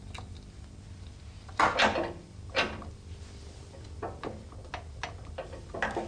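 Metal engine parts clinking and clanking as they are handled and fitted to the front of a bare diesel engine block. A sharp clank with a short ring comes about one and a half seconds in and another a second later, then a run of lighter clicks and taps.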